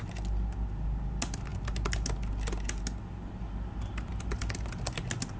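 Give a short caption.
Typing on a computer keyboard: quick, irregular runs of keystrokes broken by a couple of short pauses.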